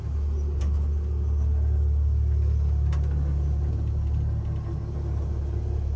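Steady low rumble of a vehicle running, with two faint clicks.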